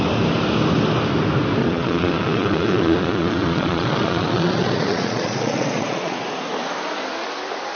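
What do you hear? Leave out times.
Road traffic on a busy city street: cars and buses running past in a steady wash of noise.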